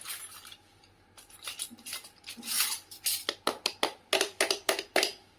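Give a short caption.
Small plastic and metal toy kitchen pieces clicking, tapping and clinking as they are handled and set down on a hard tabletop, in irregular runs of quick clicks with pauses between. A faint steady hum runs underneath.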